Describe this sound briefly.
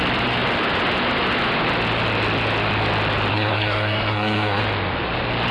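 Electric glider's motor and propeller running steadily at full power with heavy wind rush on the onboard camera's microphone.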